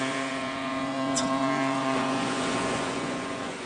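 A ship's steady droning tone with many overtones, over wind rushing on the microphone; the higher overtones drop away about halfway through and the tone fades out near the end.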